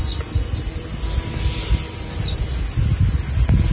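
Outdoor ambience: an uneven low rumble of wind on the microphone, with a few faint, short high chirps.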